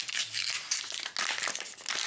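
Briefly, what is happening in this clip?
Crinkling of a plastic MRE beverage pouch for chocolate dairy shake powder as it is handled and worked open, in several loud bursts.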